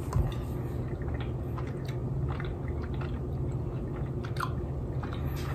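A person biting and chewing a soft sour gummy worm, with small wet mouth clicks scattered throughout, over a low steady hum.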